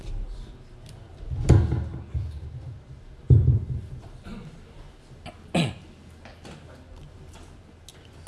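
Handling noise from a desk microphone being adjusted by hand: three bumps, about 1.5, 3.2 and 5.5 seconds in, the first two heavy and low and the third a short sharp click.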